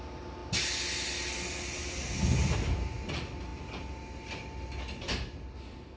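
Sudden loud hiss of compressed air from the 415 series car's pneumatic door engines as the doors close, followed by a heavy thud as they shut and a few sharp clicks.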